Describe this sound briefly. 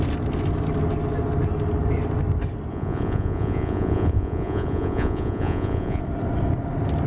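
Cabin noise inside a moving car.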